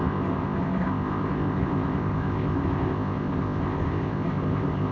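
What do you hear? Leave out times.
Odakyu 2000-series commuter train heard from inside the passenger car while running between stations: a steady rumble of wheels on rail.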